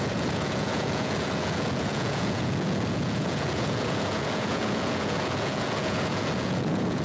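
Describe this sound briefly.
Cessna 150 in cruise heard from inside the cabin: the four-cylinder Continental O-200 engine and propeller droning steadily, mixed with wind rush.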